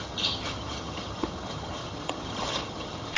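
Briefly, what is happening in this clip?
Banana leaves rustling and crackling as they are gathered and folded by hand, in scattered short bursts. One sharp click.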